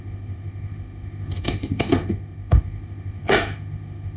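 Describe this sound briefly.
Clicks and knocks of plastic sauce squeeze bottles being handled over a glass bowl.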